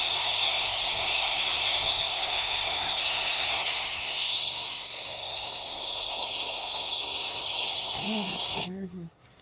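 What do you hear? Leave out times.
White noise played from a portable speaker.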